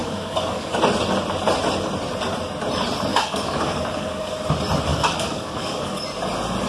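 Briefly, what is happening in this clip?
Crane Carrier garbage truck running as it pulls slowly away down the street, with a few sharp clanks from the truck.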